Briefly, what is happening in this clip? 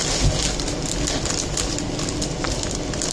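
Clear plastic packaging bags crinkling and rustling as they are handled, a run of irregular sharp crackles.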